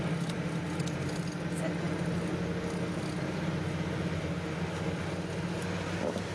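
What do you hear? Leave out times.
Vehicle engine and road noise heard from inside the cabin while driving, a steady low drone.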